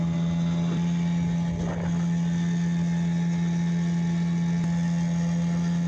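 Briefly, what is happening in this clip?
Outboard motor on an inflatable boat running steadily at cruising speed, a constant drone at one even pitch.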